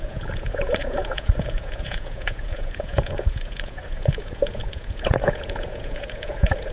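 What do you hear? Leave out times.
Underwater sound heard through a GoPro's waterproof housing: a muffled, steady water rumble with scattered sharp clicks and pops.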